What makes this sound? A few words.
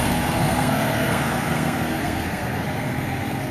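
vehicle engine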